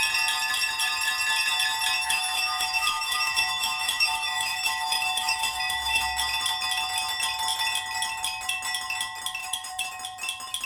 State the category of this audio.
Sound effects > Human sounds and actions